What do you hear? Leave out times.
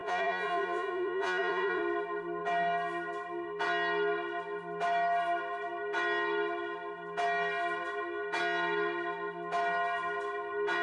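A 1948 Petit & Fritsen bronze church bell, the F1 bell, swinging and ringing alone. The clapper strikes it at an even, steady rhythm, and the bell's hum and partials ring on between strokes.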